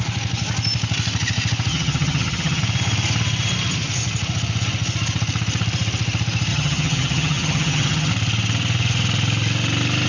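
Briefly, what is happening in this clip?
Motorcycle engine of a tricycle running steadily as it rides along, heard from inside the sidecar cab, with the engine speed shifting a little a few times.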